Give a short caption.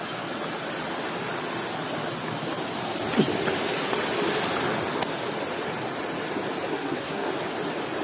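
Rocky forest stream rushing steadily over boulders in small cascades.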